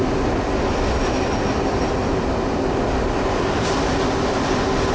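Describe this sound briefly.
NS DE-II diesel-electric two-car railcar 186 running, a steady humming and buzzing drone from its diesel power unit that holds even throughout.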